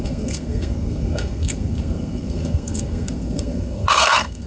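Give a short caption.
Kitchen scissors snipping green chili peppers over a pot, with small scattered clicks.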